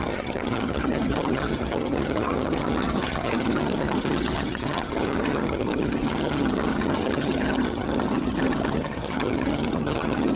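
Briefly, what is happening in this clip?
Mountain bike rolling fast over a dirt trail.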